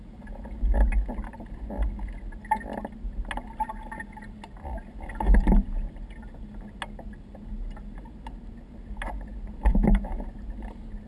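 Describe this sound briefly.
Water lapping and slapping against a kayak hull.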